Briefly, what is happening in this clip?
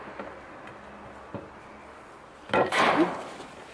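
Handling noise from a small camcorder on a mini tripod stand: a few faint clicks.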